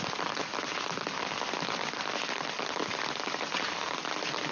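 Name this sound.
rain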